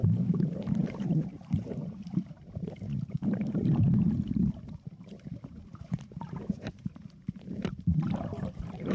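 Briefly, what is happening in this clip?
Muffled underwater noise from a camera held beneath the surface: low rumbling and sloshing of water that comes in uneven surges.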